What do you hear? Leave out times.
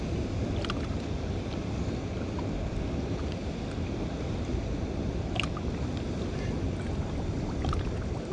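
Steady low rush of wind buffeting the microphone over moving water, with a few faint short clicks scattered through it.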